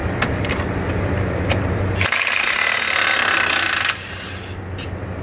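DeWalt cordless impact wrench hammering hard for about two seconds, starting a little past halfway in and cutting off suddenly, as it breaks loose a thread-locked brake caliper bolt with an E18 Torx socket. Before it, a steady low hum and a few light clicks.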